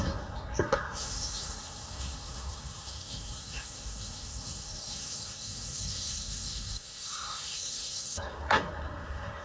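Aerosol can of STP engine degreaser hissing as it is sprayed over an engine, a steady faint hiss that starts about half a second in and cuts off abruptly near the end.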